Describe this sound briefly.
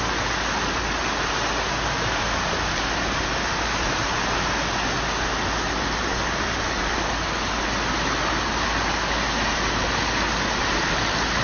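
Flash floodwater rushing down a street in a fast, turbulent flow.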